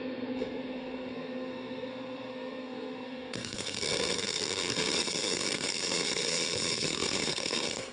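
Electric welding arc on a car's steel side panel, crackling steadily as one weld is laid, starting suddenly a little before three and a half seconds in and stopping about seven and a half seconds in. Before it there is a steady low hum.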